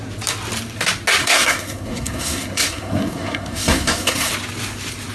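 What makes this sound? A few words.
plastic bag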